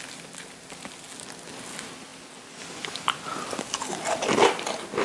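A French macaron bitten and chewed close to the microphone. It is quiet for the first half, then the shell crunches and chewing grows louder, peaking near the end.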